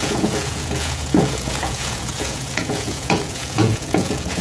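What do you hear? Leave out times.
Garlic fried rice with egg sizzling in a metal wok on high heat while a wooden spatula stirs and tosses it, knocking and scraping against the pan. A steady frying hiss that grows a little louder.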